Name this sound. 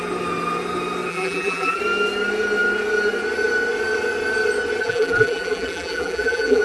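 meat grinder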